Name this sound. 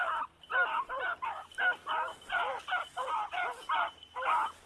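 dog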